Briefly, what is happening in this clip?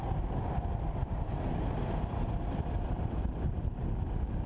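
Racing go-kart engine running hard, its pitch rising and falling as the kart accelerates out of corners and lifts or brakes into them, heard from onboard under a heavy rush of wind and road rumble.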